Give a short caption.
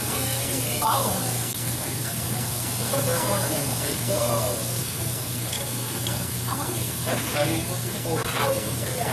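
Diner background: a steady frying hiss from the grill, with dishes and cutlery clinking now and then and a few sharper clinks. Under it run a low steady hum and faint distant voices.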